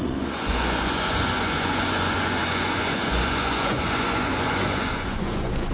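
Aircraft engine running steadily: a broad rushing noise with a faint high whine and a low rumble, shifting slightly near the end.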